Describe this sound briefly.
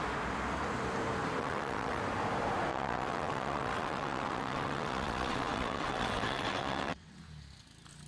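Road and traffic noise heard from inside a moving car's cabin.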